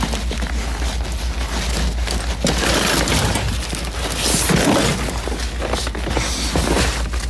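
Crinkling and crunching handling noise as snow-covered scrap is moved about, with a louder crunch about four and a half seconds in.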